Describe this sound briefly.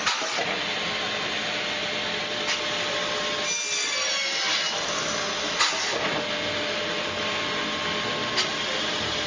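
Pistorius miter saw running steadily as it cuts wooden picture-frame moulding.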